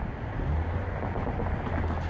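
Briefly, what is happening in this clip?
Low rumble of a pair of EMD MP15AC diesel switcher locomotives running light toward the listener, overlaid by irregular crackling buffets of wind on the microphone.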